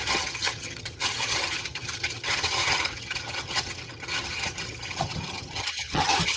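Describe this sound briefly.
Plastic bag of brownie mix crinkling and rustling as it is handled and emptied.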